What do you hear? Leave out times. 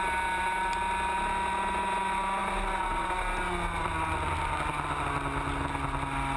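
Racing kart engine running at speed on a track. The note holds steady with slight dips.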